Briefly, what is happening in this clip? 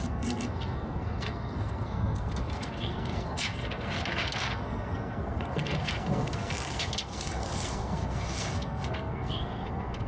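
Utility knife slicing through Tyvek house wrap, with the stiff sheet crackling and rustling in short strokes as the cut flap is lifted and trimmed, over steady background noise.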